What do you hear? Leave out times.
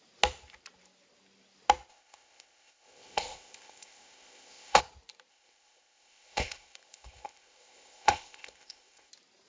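Small axe chopping into a log to hollow it out into a trough.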